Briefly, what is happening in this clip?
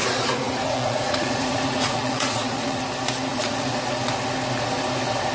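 Shrimp sizzling in a frying pan, a steady hiss over a low hum.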